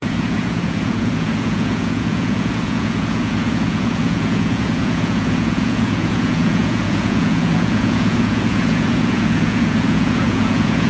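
Boat engine running steadily at speed, a constant low hum over the hiss of rushing water. It cuts in abruptly just under half a second in.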